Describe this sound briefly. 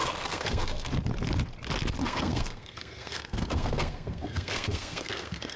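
Plastic bags crinkling and rustling as bagged whole chickens are handled and lifted out, with a few dull knocks as they are set down.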